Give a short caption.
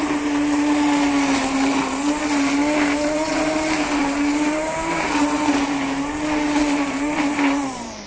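Electric string trimmer running at speed as its line cuts grass and weeds, the whine sagging briefly now and then under load.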